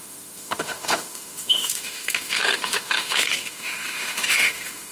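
Hands handling rhinestone jewelry in a cardboard gift box: a scatter of small clicks, taps and rustles, with a busier run of them in the middle.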